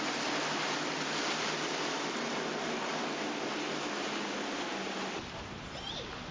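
Twin Mercury 300 hp outboard motors on a Boston Whaler running steadily at speed, with the rush of the hull's spray and wake. About five seconds in it switches abruptly to wind buffeting the microphone over open-sea waves.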